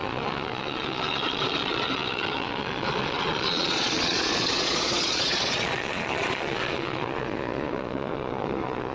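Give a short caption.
Engine of a truck-mounted water-well drilling rig running steadily.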